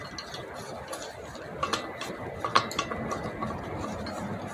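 Light metallic clinks and ticks of a wheel-bearing installer tool being handled on its long threaded bolt, with two sharper clicks about two and three seconds in.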